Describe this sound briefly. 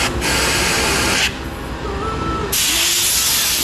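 Compressed air hissing in blasts through a truck's fuel-tank vapour lines to blow out the charcoal clogging them.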